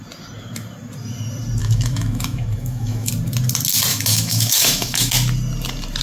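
Thin plastic protective wrap crinkling and crackling as it is peeled off a new smartphone by its pull tab, with a cluster of louder sharp crackles about three and a half to four and a half seconds in.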